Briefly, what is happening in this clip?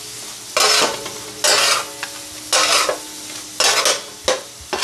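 Keema sizzling in oil on a hot metal tawa.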